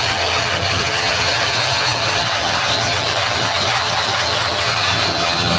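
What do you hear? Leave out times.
Handheld electric sander running steadily as its pad is worked over a primed plastic motorcycle fairing.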